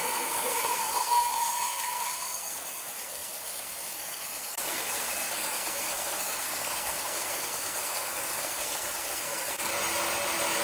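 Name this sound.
band sawmill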